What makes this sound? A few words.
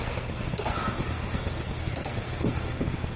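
computer clicks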